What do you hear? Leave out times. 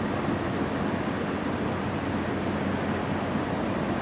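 Steady low drone of a passing Great Lakes bulk carrier's engines, with the rush of water and wind over it.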